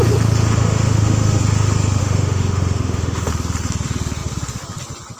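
Small motorcycle engine running steadily, then easing off about three and a half seconds in, its firing pulses slowing as it drops toward idle.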